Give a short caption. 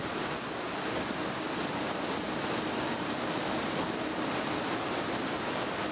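Loud steady rush of airflow over the onboard camera's microphone of a Bixler foam RC plane in flight.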